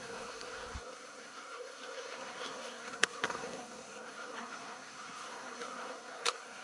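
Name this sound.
buzzing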